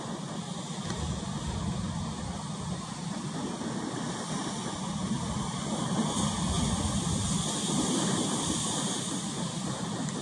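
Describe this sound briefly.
Steady rushing noise of wind and a choppy sea, with a few low surges.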